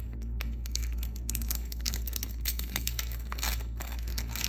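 Foil trading-card pack wrapper being torn open and crinkled by hand: an irregular run of sharp crackles and rustles.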